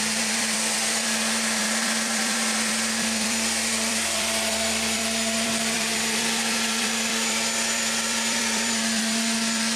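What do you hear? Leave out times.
Black & Decker electric rotary palm sander running steadily with an 80-grit disc, sanding old clear coat off wooden bench slats: a constant motor hum with a rough sanding hiss.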